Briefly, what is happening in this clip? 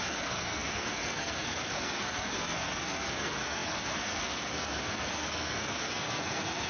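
Small waterfall splashing over rock ledges into a rock pool: a steady, unbroken rush of falling water.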